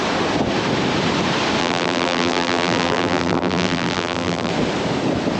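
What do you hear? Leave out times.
Ocean surf breaking and washing around at water level, with steady wind noise on the microphone.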